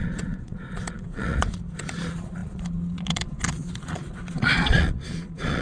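Small metal clicks and taps of a wrench working a hydraulic hose fitting, over a steady low hum, with a heavy panting breath about five seconds in.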